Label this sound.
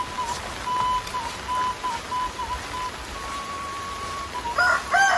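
rooster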